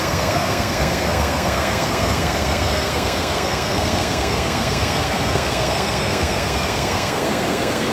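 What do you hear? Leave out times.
Steady rush of a river's water pouring over rocks and cascades, a constant even noise.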